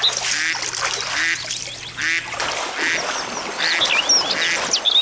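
White domestic ducks quacking over and over, a short rasping call about every second, with small higher chirps among the calls.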